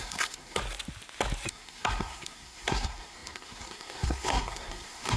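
Hatchet chopping into a split piece of dead, dry cedar, trimming off its bark side: about seven sharp strikes, most well under a second apart, with a pause of about a second past the middle.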